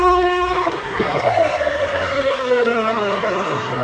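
A single loud pitched tone, held steady for about a second, then sliding slowly and smoothly down in pitch for about three seconds until it fades low.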